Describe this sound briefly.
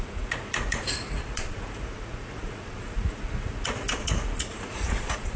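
Steel ladle clinking against the side of an aluminium pressure cooker while lentils are stirred into a tomato masala.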